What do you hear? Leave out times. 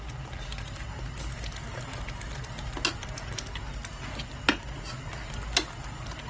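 A pot of coconut-milk laksa gravy simmering, with faint scattered ticks and pops.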